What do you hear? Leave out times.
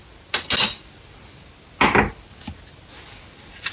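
Small kitchen handling noises: a spoon scraping briefly in a small ceramic cup.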